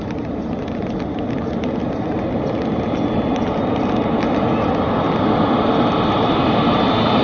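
Boeing 777 twin-engine jet airliner on low final approach, its engine noise growing steadily louder as it nears, with a high whine coming through toward the end. Rain ticks on an umbrella over it.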